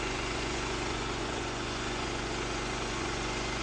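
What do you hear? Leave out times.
Woodland Mills portable bandsaw mill running at full speed, its gasoline engine driving the band blade through a cedar log in a steady cut.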